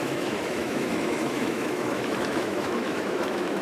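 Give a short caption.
Tinplate toy trains running on metal track: a steady rattling whir of wheels on the rails, with faint clicks.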